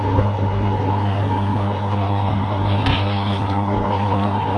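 Steady low machine hum with a thin, faint high whine held over it, unbroken throughout.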